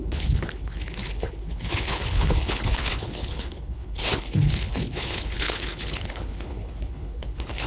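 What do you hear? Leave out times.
Crinkling and rustling of a disposable plastic glove as food is handled, with a few light knocks.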